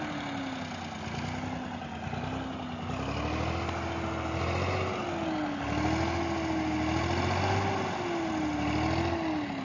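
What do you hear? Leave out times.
Tractor diesel engine working under load, its speed rising and falling as the throttle is worked, with heavier low pulsing in stretches as it strains against the tipped trolley.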